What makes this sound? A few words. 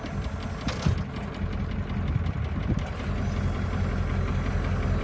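diesel engine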